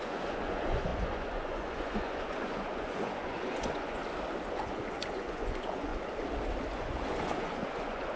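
Steady rush of river water flowing over rocks in a shallow run, with a few faint ticks about three and a half and four and a half seconds in.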